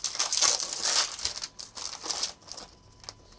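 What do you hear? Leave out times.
Baseball card packs being opened and handled: wrappers crinkling and tearing, and cards clicking as they are flicked through, in busy bursts with a few short pauses.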